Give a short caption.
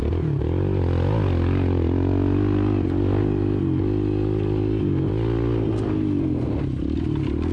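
A Kawasaki KLX pit bike's small single-cylinder four-stroke engine revving up and down again and again as it is ridden through the turns of a dirt track, heard close from the rider.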